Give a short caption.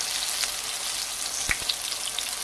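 Whole tomatoes, dried oregano and chile flakes frying in a shallow pan of oil: a steady sizzle with scattered small pops and crackles.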